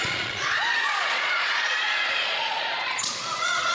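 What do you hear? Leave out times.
Indoor volleyball rallies echoing in a gym: the ball is struck now and then with sharp smacks, over near-constant shouts and calls from players and spectators.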